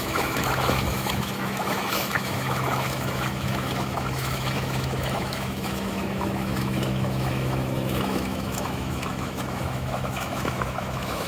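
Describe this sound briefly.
Lap-pool water noise.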